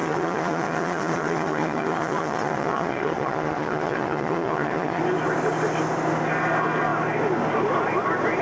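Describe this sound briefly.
Steady engine and road noise inside a truck cab moving along a wet highway, with radio talk faintly underneath.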